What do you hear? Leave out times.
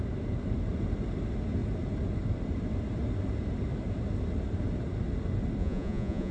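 Steady low rumble of a car moving slowly, heard from inside the cabin: engine and tyre noise.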